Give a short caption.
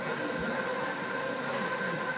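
Steady hum with a hiss, as of a small kitchen appliance motor running.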